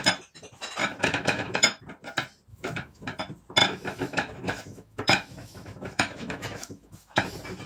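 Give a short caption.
Thin oklava rolling pin rolling back and forth over dough on a floured table, clattering and knocking against the tabletop under the palms, in runs of quick clicks and taps with brief pauses between them.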